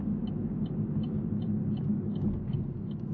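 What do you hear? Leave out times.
Inside the cabin of an Opel Insignia 1.6 CDTI, its four-cylinder diesel and the road make a steady low hum.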